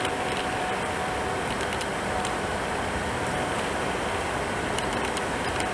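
Class 37 diesel locomotive's English Electric V12 engine running steadily as it creeps slowly into the platform.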